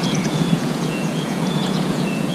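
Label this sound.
outdoor ambience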